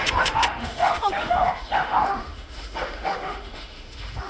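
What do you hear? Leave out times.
A dog making a series of short vocal sounds.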